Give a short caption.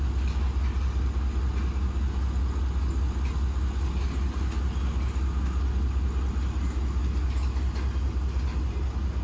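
Passenger coaches of a departing express train rolling past along a station platform: a steady low rumble of wheels on the rails, with a few faint clicks.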